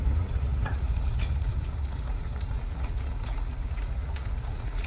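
Besan-coated spinach leaves shallow-frying in hot oil in a kadai: a steady sizzle with a few scattered pops.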